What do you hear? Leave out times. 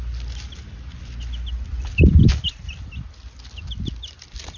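Baby chicks peeping in short, high cheeps while pecking at dirt and dry leaves, with faint scratchy clicks.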